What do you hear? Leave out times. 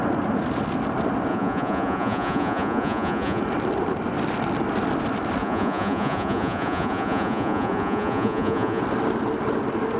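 Steady rush of wind over a handlebar-mounted Cycliq Fly 12 bike camera's microphone, mixed with tyre and road noise from a road bicycle riding at speed.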